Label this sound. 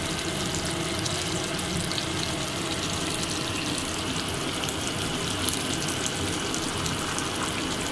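simmering curry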